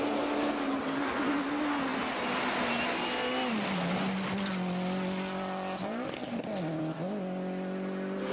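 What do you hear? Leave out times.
Toyota Celica GT4 ST165 rally car's turbocharged four-cylinder engine at full stage pace, its pitch rising and dropping again and again with throttle and gear changes.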